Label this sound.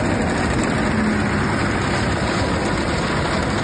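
slitter rewinder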